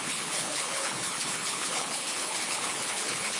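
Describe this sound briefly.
Power looms running: a loud, steady, dense mechanical clatter that never lets up.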